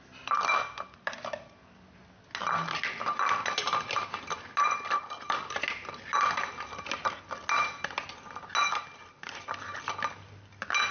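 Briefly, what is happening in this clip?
A plastic spoon and hard-boiled eggs clinking and knocking against a steel steamer pot and a ceramic bowl as the eggs are lifted out and rolled in red dye.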